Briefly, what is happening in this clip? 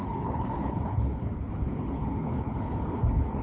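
Inside a moving SMRT C151 metro train (Kawasaki–Kinki Sharyo built) running at speed: a steady low rumble of wheels on rail with a constant high whine throughout.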